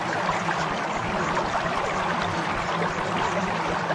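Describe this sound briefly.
Steady flowing water, like a stream, running evenly with no breaks, over a steady low hum.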